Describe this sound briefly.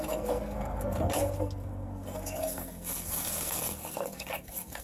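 Dry twigs, branches and dead leaves rustling, crackling and snapping as someone pushes through dense brush and steps on leaf litter.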